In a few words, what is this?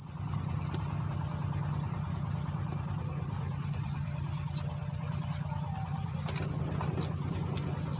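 insects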